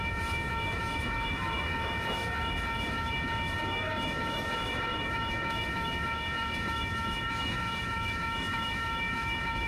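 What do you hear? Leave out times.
Freight train cars rolling past on the rails, a steady low rumble of wheels on track. Over it runs a continuous high-pitched whine of several steady tones that neither rises nor falls.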